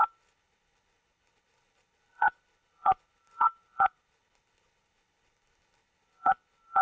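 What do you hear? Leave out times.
Telephone keypad touch-tones (DTMF): eleven short two-tone beeps in three groups of two, four and five, with pauses between. They are a meeting ID being keyed into a Zoom phone dial-in line.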